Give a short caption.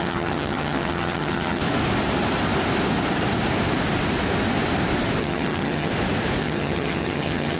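Waterfall.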